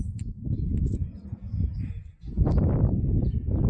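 Wind buffeting a handheld phone's microphone in an irregular low rumble, growing louder about two and a half seconds in. A bird chirps faintly near the end.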